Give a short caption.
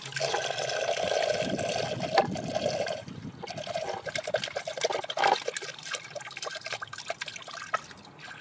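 Old coolant draining from the left cylinder drain hole of a BMW R1200GS Adventure's liquid-cooled boxer engine, a thin stream pouring and splashing into a container below.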